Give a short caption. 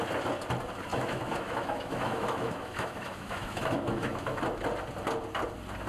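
Heavy diesel machine's engine running steadily while big rocks grind, scrape and clatter against each other and the steel.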